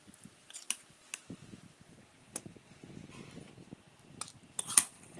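Low fluttering rumble, typical of a handheld phone being moved, with about seven short sharp clicks scattered through it, the loudest about four and a half seconds in.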